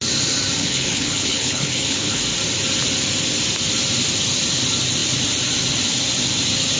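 Printing machine for polypropylene woven bag fabric running steadily, its rollers carrying the printed fabric web: a loud, even mechanical noise with a faint steady tone.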